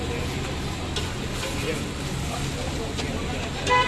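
Food sizzling on a flat iron street-stall griddle, with the scrape and clink of metal spatulas; one sharp ringing clank of a spatula on the griddle just before the end.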